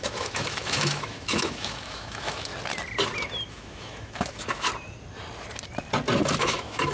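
Irregular clicks, taps and rattles from hands handling the mud-caked metal computer case and its wiring, with a few short, faint high chirps between them.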